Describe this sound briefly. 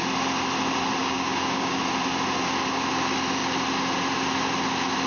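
Fire truck engine running steadily at speed to drive its water pump, with a hose jetting water, during a pump test.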